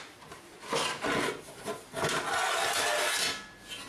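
The outer casing of a Synology DiskStation DS413j NAS being slid off its metal chassis: a sharp click at the start, then rubbing and scraping, the longest stretch from about two to three and a half seconds in.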